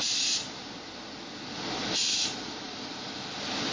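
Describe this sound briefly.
A few short hissing bursts.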